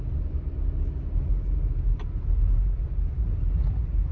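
Steady low road rumble heard from inside the cabin of a 2019 Subaru Forester driving a sandy dirt trail, with a single sharp click about two seconds in.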